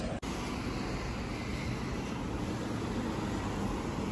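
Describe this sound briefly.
Road traffic noise.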